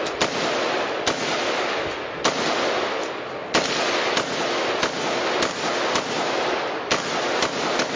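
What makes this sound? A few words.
rifle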